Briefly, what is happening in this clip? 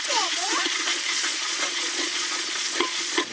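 Ginger-garlic paste frying in hot oil in an aluminium pot, sizzling steadily while a metal spoon stirs it, clicking and scraping against the pot.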